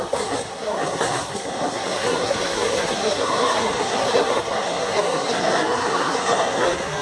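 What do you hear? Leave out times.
Passenger train running along the line, heard from on board: a continuous noise of wheels on the rails.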